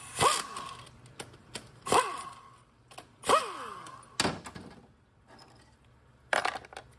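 Cordless power driver spinning out bracket bolts on a Toyota AB60E transmission's valve body in three short bursts, each dying away with a falling whine as the motor spins down. A sharp click follows, then a short metallic clatter near the end.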